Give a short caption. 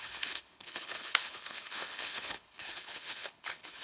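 Bubble wrap and plastic packaging rustling and crinkling as a wrapped part is handled and lifted out of the box, in uneven spells with a few sharp crackles.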